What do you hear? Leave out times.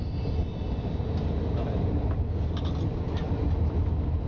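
Passenger train running along the line, heard from inside the carriage: a steady low rumble of wheels on the track.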